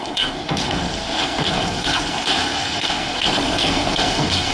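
Chicken frying in a wok, stirred with a utensil that scrapes and clacks against the pan about two or three times a second over a steady sizzle.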